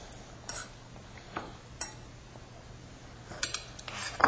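Metal spoon scraping and clinking against a small stainless steel bowl while ice cream is scooped: scattered light taps, a quick cluster of them shortly before the end, and one louder ringing clink near the end.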